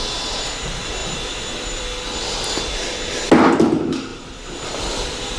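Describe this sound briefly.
Knocks and scraping from hand work on drywall at a ceiling speaker cutout.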